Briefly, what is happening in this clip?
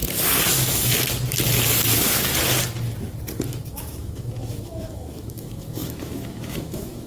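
Scissors cutting open a parcel's black plastic wrapping.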